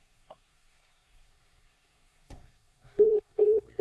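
Phone line's call-ended tone: three short, identical beeps at one pitch, evenly spaced, coming near the end after a quiet stretch with a single click.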